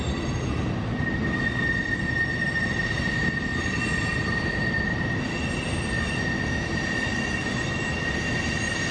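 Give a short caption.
Freight train of empty oil tank cars rolling past, steel wheels squealing on the rail in steady high tones over the rumble of the wheels.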